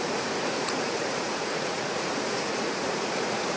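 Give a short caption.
River rapids rushing steadily over rocks.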